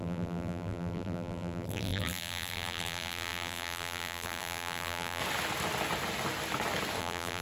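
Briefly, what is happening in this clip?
Marinated pork skin pieces dropped into hot oil in a wok.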